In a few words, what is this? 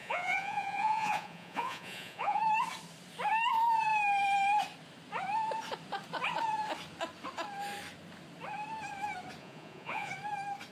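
dog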